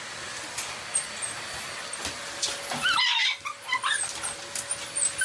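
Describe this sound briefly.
Puppies yapping and barking in quick, high-pitched bursts over the steady hum of a vacuum cleaner motor.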